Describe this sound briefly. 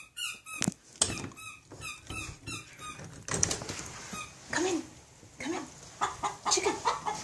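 Chicken squawking and clucking.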